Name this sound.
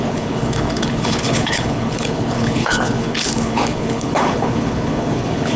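dishes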